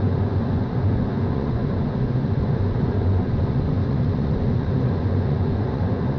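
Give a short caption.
Steady, loud rush of airflow around the LS4 glider's canopy and cockpit in flight, an even low-pitched noise that does not change.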